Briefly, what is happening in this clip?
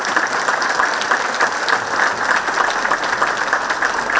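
Audience applauding.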